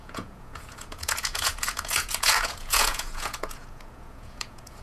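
A stack of trading cards being handled and flipped through by hand, a quick run of papery clicks and flicks of card stock, thickest in the middle.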